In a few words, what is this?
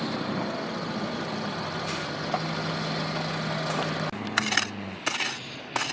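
explosion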